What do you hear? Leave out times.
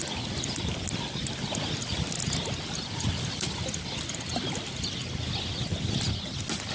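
Steady low outdoor rumble of wind and flowing river water.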